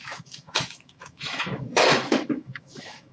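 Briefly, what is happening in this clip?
Hockey card packs and a metal card tin being handled on a glass counter: a run of short rustles and light knocks.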